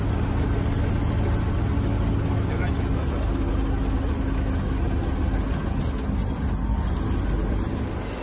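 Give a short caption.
Heavy snowplow trucks with front blades driving through snow, their engines running with a steady rumble.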